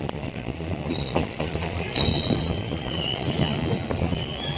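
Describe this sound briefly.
Passenger train coach running along a station platform: a steady rumble of the wheels on the rails.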